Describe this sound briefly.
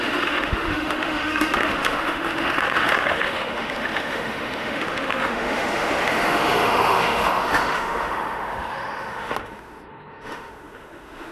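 Mountain bike rolling along a path: tyre noise and rattling from the bike, with wind on the microphone.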